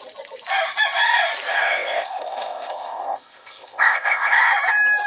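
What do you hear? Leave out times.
Several gamefowl roosters crowing one after another, about seven loud crows, some overlapping, with quieter clucking between them.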